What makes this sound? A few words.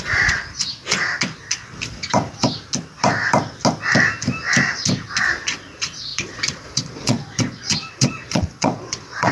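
mortar and pestle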